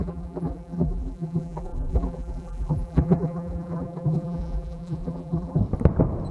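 Many distant aerial fireworks shells bursting: a dense, irregular string of dull booms, several a second, overlapping one another.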